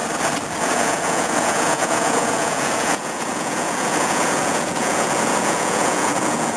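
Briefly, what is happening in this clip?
Cabin noise of a 1971 VW Beetle converted to an 84-volt electric drive on the move. Tyre and wind noise run steadily, with a faint whine from the electric motor and gearbox and no engine sound.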